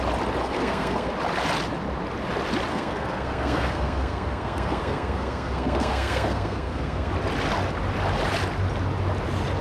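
River water rushing steadily, with wind rumbling on the microphone and a few brief louder surges of splashing water.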